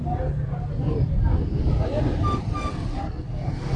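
Street ambience: a steady low rumble of traffic with faint voices in the background, and two short, clear tones a little past halfway.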